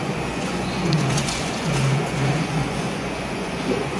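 Steady room hum from air conditioning and running desktop computers, with a faint, low man's voice in the distance for a couple of seconds in the middle.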